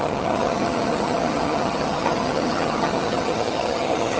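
Steady hissing rush of an oxy-fuel torch flame burning while it heats a thick cast part to cherry red, with a couple of faint taps.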